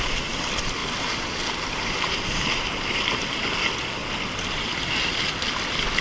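Steady rushing and swishing of shallow surf wash as a board is towed through it on a rope.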